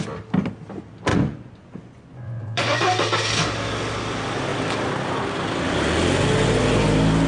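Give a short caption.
A few sharp clicks and knocks.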